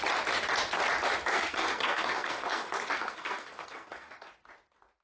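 Audience applauding, a dense run of claps that fades out near the end.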